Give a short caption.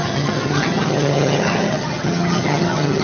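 Voices of people talking in a busy eating place, over a low steady hum.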